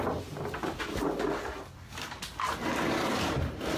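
Wooden chest of drawers being shifted and turned round on the floor: irregular scraping with a few knocks.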